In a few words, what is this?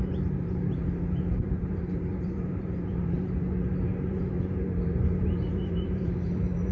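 ambient rumble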